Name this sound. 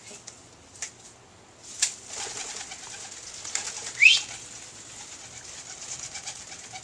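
dove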